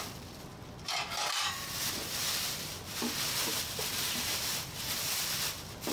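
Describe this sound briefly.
Plastic wrap and a plastic bag crinkling and rustling in irregular bursts as they are pulled off a new toaster oven, with foam packing pieces rubbing and a few sharp knocks.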